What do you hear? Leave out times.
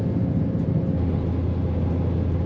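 Interior of a Class 168 diesel multiple unit running along the line: a steady low drone of the underfloor diesel engine and wheels on the rails.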